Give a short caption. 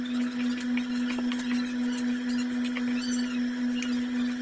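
A steady low electrical hum with overtones, pulsing slightly in loudness.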